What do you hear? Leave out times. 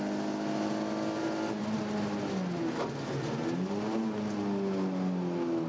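Nissan Micra rally car's engine heard from inside the cabin, running hard at high revs.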